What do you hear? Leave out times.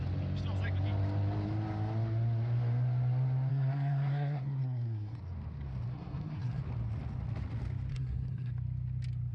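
Fiat Punto 75 ELX's four-cylinder petrol engine running with no mufflers, heard from inside the cabin. It is loud, climbing in pitch under acceleration and dropping back several times as gears are changed.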